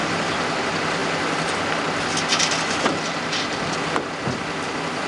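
Heavy vehicle engine idling steadily, with a few short knocks and clicks partway through.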